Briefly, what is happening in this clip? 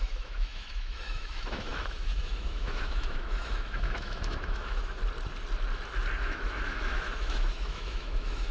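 Wind buffeting the microphone of a board-mounted action camera, with water splashing and lapping against the nose of a stand-up paddleboard moving through choppy sea.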